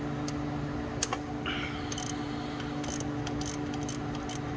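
A socket wrench clicks sharply every second or so against a steady low mechanical hum as it works the bolts on the A/C compressor lines.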